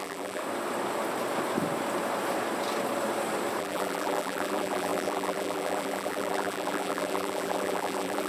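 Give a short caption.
Antique circular sawmill running steadily, its power unit and big spinning blade making a constant din.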